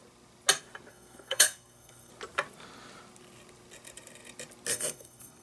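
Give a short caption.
Leather glove lace being handled and pulled through a small metal lace tool clamped in a vise: scattered clicks and knocks of metal and lace.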